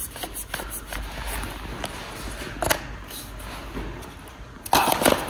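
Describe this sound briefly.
Plastic parts of a Nordson Encore powder-coating gun's elbow nozzle being handled.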